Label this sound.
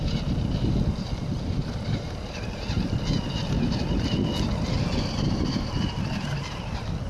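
RC car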